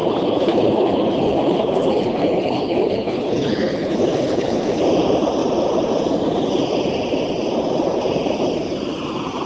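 Handheld gas weed-burner wand burning steadily, a constant rushing flame noise as it is held on weeds in a concrete crack.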